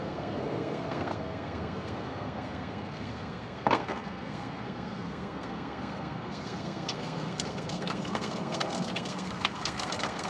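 Coolant filter on a truck engine being worked loose with a tool: a sharp knock about three and a half seconds in, then quick crackling ticks as hot coolant starts to leak and drip from the loosened filter, over steady background noise.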